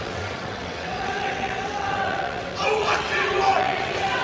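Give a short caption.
Indistinct voices over a steady background crowd murmur, no single speaker clear.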